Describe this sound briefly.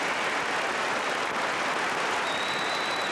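Audience applauding steadily.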